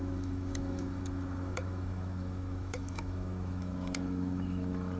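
Utility knife blade scoring lines into a wooden walking stick, giving a handful of sharp ticks and clicks, about five over a few seconds, over a steady low hum.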